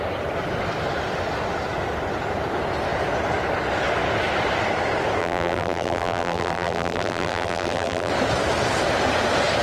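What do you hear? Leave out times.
Victorian Railways K class steam locomotives double-heading a passenger train, growing steadily louder as they approach.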